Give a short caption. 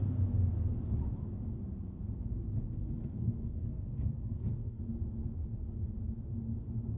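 Car engine heard from inside the cabin while driving at speed on a race track, repeatedly revving up in pitch under acceleration and dropping back, over steady road and tyre noise.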